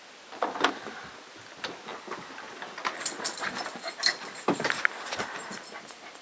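Dogs shuffling about and settling, with light knocks and rustles and their collar tags jingling from about three seconds in.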